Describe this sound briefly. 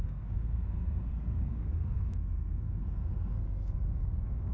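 Steady low rumble of a car driving on city streets, heard from inside the cabin.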